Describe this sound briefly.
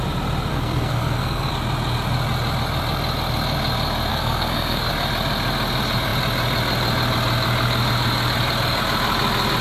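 Fire engine idling steadily.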